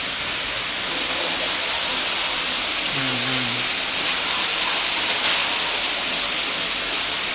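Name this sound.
pressure washer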